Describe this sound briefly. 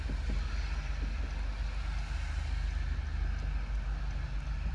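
Steady low rumble of an idling car and the wash of highway traffic, heard from inside a stopped car with the driver's window open.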